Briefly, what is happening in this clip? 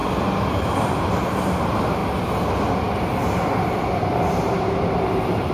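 MTR A-train electric multiple unit running, heard from inside the car: steady rumble of wheels on track, with a traction-motor whine that falls slowly in pitch as the train slows.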